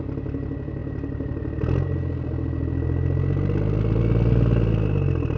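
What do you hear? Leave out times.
Motor vehicle engine running and being revved.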